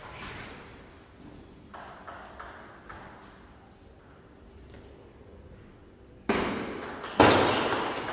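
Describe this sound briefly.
Table tennis ball being struck and bouncing on the table during a rally, sharp clicks ringing on in a large hall.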